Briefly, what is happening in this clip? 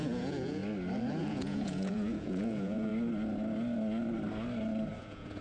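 Husqvarna TE300i two-stroke enduro motorcycle ridden hard off-road, its engine revving up and down without a break, the pitch climbing and dropping again and again with the throttle.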